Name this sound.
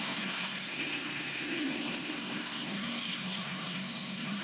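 angle grinder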